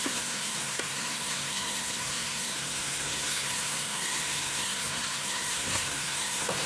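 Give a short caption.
Flour-dredged beef cubes sizzling faintly in hot olive oil in a Ninja Foodi pressure cooker's inner pot as they sauté, with a few light ticks as pieces go in. A steady low hum runs underneath.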